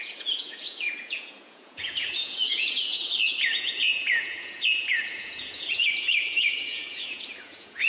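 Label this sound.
bird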